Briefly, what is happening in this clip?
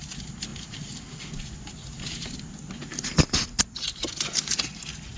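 Hands working a plastic wiring-harness connector onto the ECU, with wires rustling and a few sharp plastic clicks.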